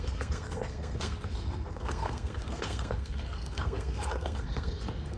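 Puppy eating from a pile of cooked rice mixed with dry dog kibble: faint, irregular chewing and small crunching clicks.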